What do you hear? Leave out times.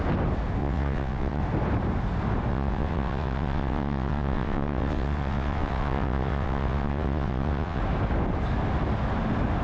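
Steady rush of wind over the microphone of a handlebar-mounted camera on a road bike riding fast, mixed with the noise of car traffic passing in the adjacent lanes.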